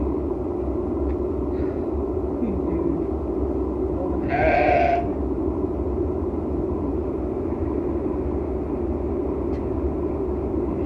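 A sheep bleating twice, two short calls about four and a half seconds in and again near the end, over steady background noise.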